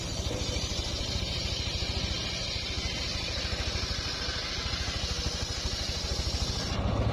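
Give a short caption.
Engine-driven, home-built circular saw bench ripping trembesi timber into boards: a steady engine drone under the hiss of the big blade cutting through wood.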